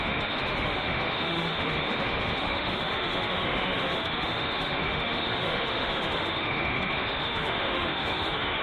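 Motor and propeller whine of a small radio-controlled aircraft, recorded close up by its onboard camera: a loud steady rushing noise with a high whine whose pitch wavers up and down as the motors speed up and slow down.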